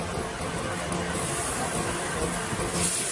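Egg and noodles sizzling on a hot iron sizzling plate: a steady hiss that gets louder near the end.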